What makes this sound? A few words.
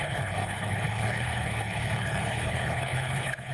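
race car engine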